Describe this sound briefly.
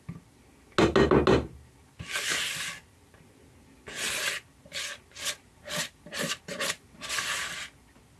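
Spatula scraping cake batter out of a plastic mixing bowl in a run of short strokes, broken by two bursts of rapid knocks, the loudest sounds.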